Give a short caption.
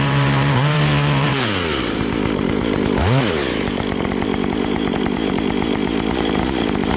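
Stihl MS 193 two-stroke chainsaw revved in short bursts.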